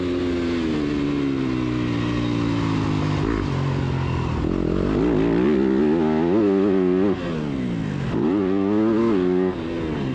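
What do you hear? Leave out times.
A 2021 Yamaha YZ250F's four-stroke single-cylinder engine under hard riding, revving up and dropping off over and over as the throttle is opened and closed around a motocross track.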